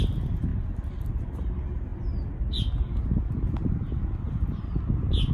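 Short high chirps in pairs, near the start, about two and a half seconds in and near the end, over a steady low rumbling outdoor background.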